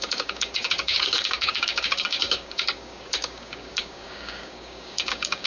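Computer keyboard typing: a quick run of keystrokes for a few seconds, then a few scattered strokes, then another short run near the end.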